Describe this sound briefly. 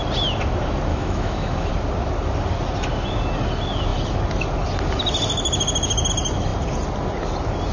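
Small birds chirping over a steady low outdoor rumble.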